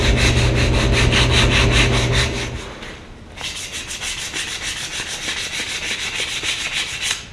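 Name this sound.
sanding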